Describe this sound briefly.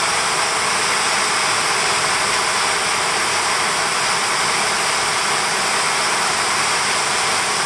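Khanag waterfall in high flow, a heavy column of water falling down a rock chute and crashing into its plunge pool: a loud, steady rushing noise with no change in level.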